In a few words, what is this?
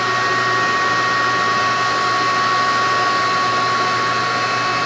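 shop vac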